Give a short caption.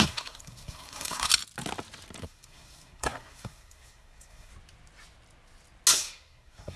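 Hand rummaging through a cardboard box of mixed small items: rustling of paper and plastic with clicks and knocks of hard objects, in several separate bursts.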